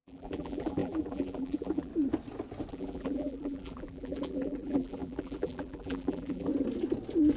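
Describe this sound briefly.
Many pigeons cooing at once, overlapping in a continuous chorus, with scattered light clicks.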